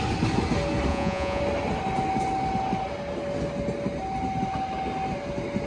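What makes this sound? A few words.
train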